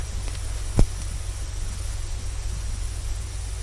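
Steady low electrical hum from the recording with a thin high-pitched whine over it, broken by a single click about half a second in.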